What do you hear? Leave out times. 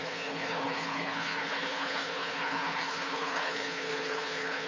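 Racing powerboat engines running at full speed.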